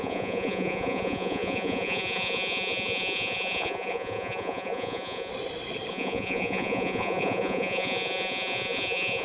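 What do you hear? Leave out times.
Scuba diver breathing through a regulator, recorded underwater.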